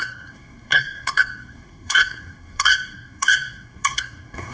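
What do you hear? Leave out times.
Plush squeaker toy squeaked over and over by a small dog chewing it.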